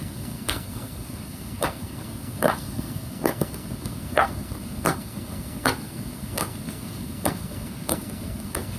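Silicone pop-it fidget toy bubbles being pressed in by fingers one at a time, each giving a sharp little pop, about one a second or a little faster.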